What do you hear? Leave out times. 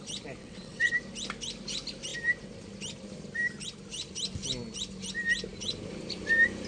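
Young emprit (munias) chirping: a rapid run of high, thin, short chirps.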